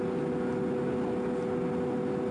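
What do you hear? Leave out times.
Airbus A310 cabin noise heard from a seat over the wing on the approach: a steady drone of jet engines and airflow, with a few steady hums running under it.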